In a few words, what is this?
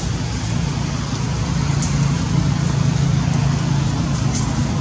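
engine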